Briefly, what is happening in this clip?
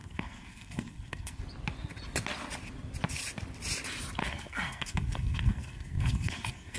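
Irregular sharp knocks of a ball being struck and bouncing during a rally, mixed with footsteps on the court.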